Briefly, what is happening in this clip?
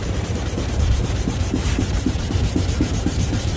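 Steady sanding of a plastic headlight lens with 400-grit sandpaper, stripping old clear coat that comes off easily.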